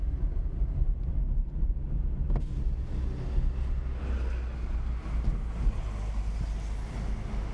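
Car driving, heard from inside the cabin: a steady low rumble of engine and tyres. A rushing hiss of wind and road noise swells in from about two and a half seconds in, and there is a single click shortly before that.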